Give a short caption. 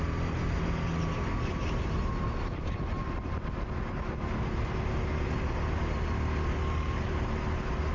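Go-kart engine running under way.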